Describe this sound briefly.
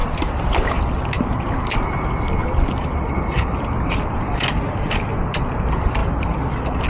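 Small spinning reel being cranked to retrieve a light lure.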